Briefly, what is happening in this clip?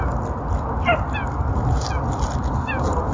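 Waterfowl calling on the lake.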